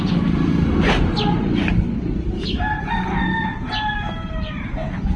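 A rooster crowing once, a drawn-out call of about two seconds that tails off downward at the end.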